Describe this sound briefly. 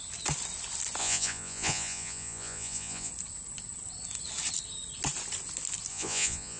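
Irregular sharp blade strikes, a machete or knife chopping at bamboo around a bamboo shoot, about ten blows spread out with pauses between them. A steady high insect drone runs underneath.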